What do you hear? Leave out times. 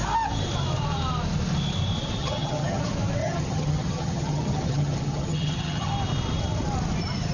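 Many motorcycle engines running together in a slow procession, with horns beeping in short blasts several times. People's voices call out over the engines.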